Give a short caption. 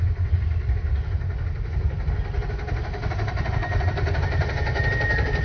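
A small-gauge live-steam locomotive approaching out of sight, its running and rumble growing steadily louder as it nears.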